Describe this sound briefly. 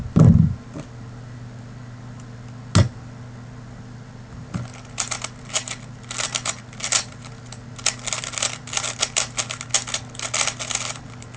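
3x3 speedcube being solved at speed by hand.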